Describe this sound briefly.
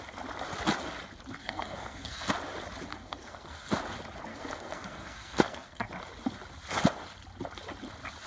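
Muddy paddy water being bailed with a plastic bucket, scooped and flung out.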